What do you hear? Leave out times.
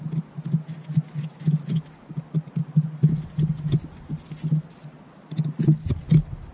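Screwdriver working the screws on a Zenith 30IZ carburettor: irregular small metal clicks, taps and scrapes as the carb is turned and the screws are worked, over a steady low hum.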